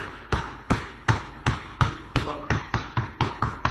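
Basketball dribbled on a concrete garage floor: sharp bounces about three a second, quickening to about five a second near the end as the dribble drops lower, each bounce echoing briefly in the garage.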